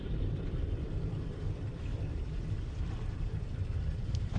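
Wind buffeting the camera microphone on an open boat deck: a steady low rumble, with a couple of faint clicks near the end.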